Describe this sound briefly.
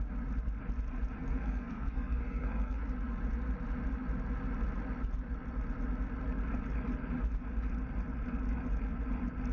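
Steady rush of wind buffeting a handlebar-mounted action camera's microphone on a moving road bike, a loud low rumble mixed with tyre noise from the road.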